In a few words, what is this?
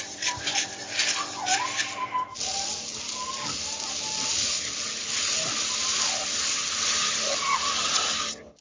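sizzling batter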